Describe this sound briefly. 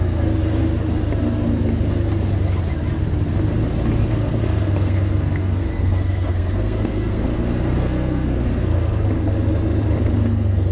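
ATV engine running steadily while riding a rough dirt trail, a low drone that rises and falls a little with the throttle.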